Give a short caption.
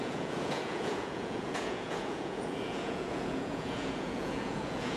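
Ten-car Alstom R160 subway train pulling into the station and slowing along the platform: a steady rumble of wheels on rail with clicking over the joints, and a low motor whine falling in pitch as it slows.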